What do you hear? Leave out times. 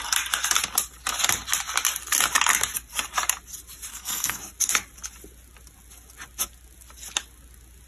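Wax-paper wrapper of a 1972 O-Pee-Chee baseball card pack being peeled and torn open by hand.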